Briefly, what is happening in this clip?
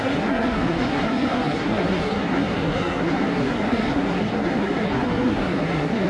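Freight train of coal hopper wagons rolling past steadily, a continuous rumble of wheels on rail with no breaks or distinct knocks.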